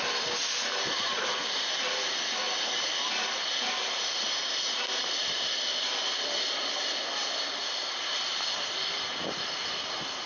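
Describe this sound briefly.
Steam hissing steadily from the Peppercorn A1 Pacific steam locomotive 60163 Tornado.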